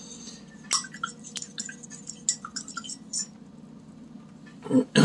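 A few light clicks and taps from small objects being handled at a work table, one sharper click about half a second in, over a faint steady hum. A short vocal sound near the end.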